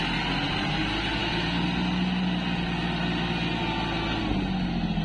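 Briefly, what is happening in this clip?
Tractor engine running under load while its wheels churn through deep paddy-field mud, the engine note rising and falling as it is revved.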